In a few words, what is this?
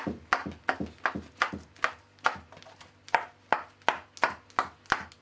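wood fire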